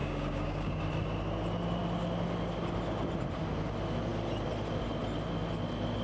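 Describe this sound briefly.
Diesel engine of a 1991 International day-cab truck tractor driving off under power, its pitch rising and falling several times as it pulls away. A thin high whine wavers above the engine.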